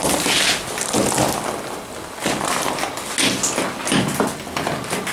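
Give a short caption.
Footsteps crunching and scuffing on loose gravel and rock inside a small rock cave, in an uneven run of steps.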